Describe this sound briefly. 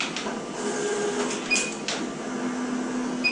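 Graphtec cutting plotter's control-panel keys beeping: four short high beeps with key clicks.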